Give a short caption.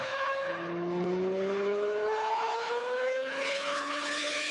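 Ferrari Formula 1 car engine at full throttle, its high-pitched note climbing steadily through each gear and dropping sharply at each of several quick upshifts.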